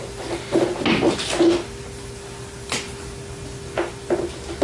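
Cardboard box parts being handled: a scatter of short taps, scrapes and knocks, the loudest just before the end, over a faint steady hum.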